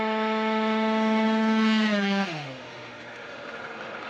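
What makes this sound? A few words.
scooter engine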